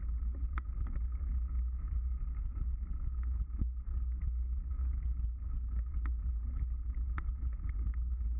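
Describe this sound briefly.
Mountain bike riding a dirt forest trail, heard through a bike- or helmet-mounted camera: a steady heavy low rumble of wind and tyre noise, with scattered clicks and rattles as the bike runs over bumps, and a steady thin whine underneath.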